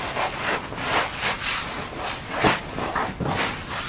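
A waist trainer being wrapped around the waist and fastened: faint, irregular rustling and rubbing of the garment, with a sharp click at the very start.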